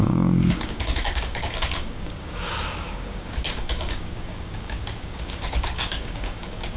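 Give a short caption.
Typing on a computer keyboard: a long run of quick key clicks.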